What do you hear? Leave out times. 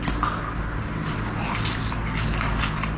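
Close-miked chewing and biting of a fried chicken samosa: wet mouth sounds and crackles of the pastry.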